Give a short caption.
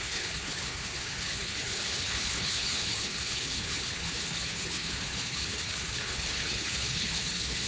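A steady stream of water pours from an open brass ball valve and splashes into a partly filled plastic bucket. It is water being drained off a crane's gear oil sump. A steady low rumble runs underneath.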